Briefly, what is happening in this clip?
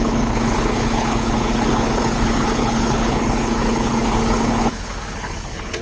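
Mercedes-Benz Actros 2551 truck's inline-six diesel engine idling steadily.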